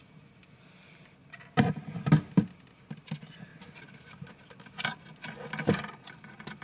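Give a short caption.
Handling noise from taking the Tiko 3D printer apart: irregular clicks, taps and knocks as the plastic parts and the ring-shaped control board inside its housing are moved by hand.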